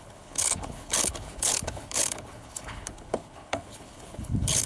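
Socket ratchet clicking in short bursts about every half second, with a pause in the middle, as it tightens a worm-drive (Jubilee) hose clip on a rubber hose. The clip is being done up only to light resistance.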